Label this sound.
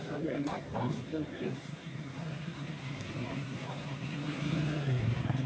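vehicle engine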